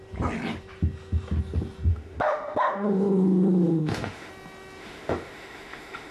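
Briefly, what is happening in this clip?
Small dogs barking and growling in rough play with a young goat.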